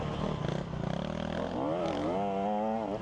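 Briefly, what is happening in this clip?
KTM 150 XC two-stroke dirt bike engine revving hard as it is ridden, its pitch rising and falling as the throttle is worked.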